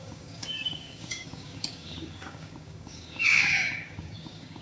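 Pet parrot calling: a few short chirps, then one loud, harsh squawk about three and a half seconds in.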